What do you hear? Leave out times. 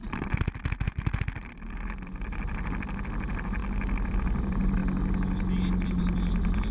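Piper PA-28 light aircraft's piston engine starting.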